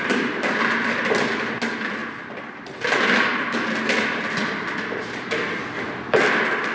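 Footsteps on a carpeted floor with a few thumps; the loudest, sharp thud near the end fits a rubber ball dropped onto the floor.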